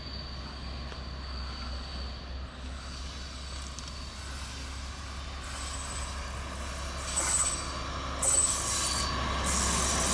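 A Sri Lankan diesel train running close by: a deep steady rumble with thin high-pitched wheel squeals from the rails, getting louder toward the end.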